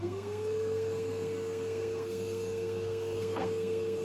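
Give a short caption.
Cylinder vacuum cleaner switched on.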